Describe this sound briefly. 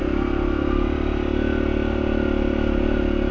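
Yamaha Raptor sport quad's single-cylinder four-stroke engine running steadily as it crawls over rock, with rattling from the machine.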